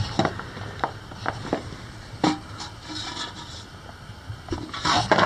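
Footsteps crunching and scuffing on loose rock and dirt, a few scattered steps with a longer scrape near the end.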